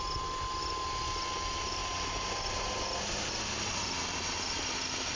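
Insects chirping in an even rhythm, two or three chirps a second, over a steady hiss. A steady high tone sounds for about the first three seconds.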